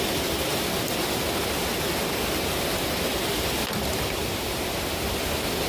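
Steady rush of surf breaking on the beach, with one sharp click just before three and a half seconds in.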